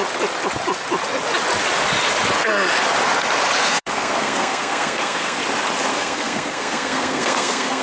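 Steady rush of wind and water aboard a sailboat under sail, with a short falling voice sound about two seconds in.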